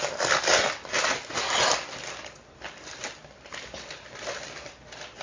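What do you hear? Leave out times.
Packaging being crinkled and torn open as a present is unwrapped.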